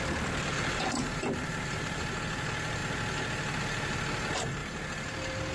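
Yard truck engine idling steadily, with two short knocks about a second in and one brief sharp noise a little past the middle.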